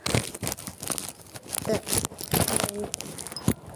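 Irregular rustling and crackling with sharp clicks, handling noise of a phone rubbing against its microphone.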